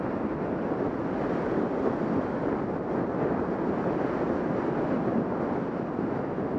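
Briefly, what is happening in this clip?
Airflow rushing over the camera microphone during a fast speedwing flight: a steady, even rush of wind noise.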